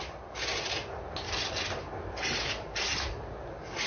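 A 1/16 scale WPL Toyota Hilux RC truck's small electric motors whirring in about five short bursts, each under half a second long.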